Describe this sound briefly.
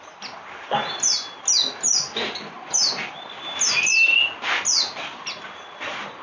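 Caged white-eyes chirping: many short, high chirps that fall in pitch, coming in quick runs, with a short rising whistle now and then.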